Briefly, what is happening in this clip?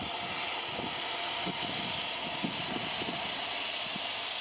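BAe 146-200's four Lycoming ALF 502 turbofans running at low power with a high whine.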